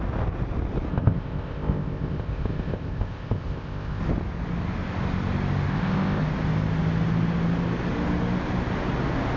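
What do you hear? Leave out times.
Wind buffeting the action camera's microphone on a moving scooter, over road and engine noise.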